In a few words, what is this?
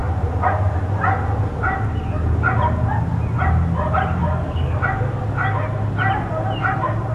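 dog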